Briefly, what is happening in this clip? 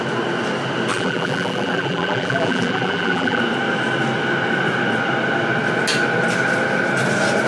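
Interior running sound of a JR East E233-7000 series electric train, recorded in a motor car, pulling away from a station: a steady hum with a couple of sharp clicks.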